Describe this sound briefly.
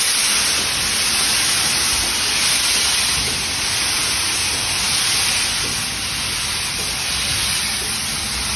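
Steam tank locomotive moving through a station, its hissing steam running steadily.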